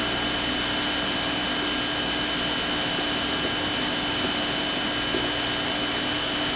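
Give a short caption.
Steady electrical hum and hiss, with several high steady whining tones and no distinct events.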